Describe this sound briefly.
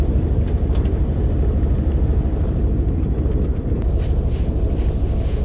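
Fishing boat's engine idling steadily with a low, even hum.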